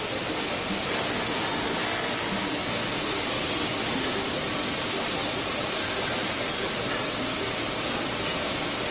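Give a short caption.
Steady, loud din of textile factory machinery, with large jet dyeing machines running and drawing fabric rope through; an even noise with no single rhythm standing out.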